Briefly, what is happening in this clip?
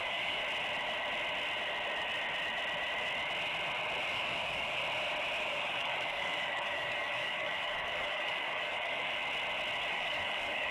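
Steady rolling noise of an HO scale model train's wheels on the track, heard through the flat car that carries the camera, with a high whine that wavers slightly in pitch.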